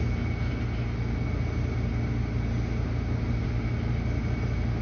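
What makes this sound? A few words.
room hum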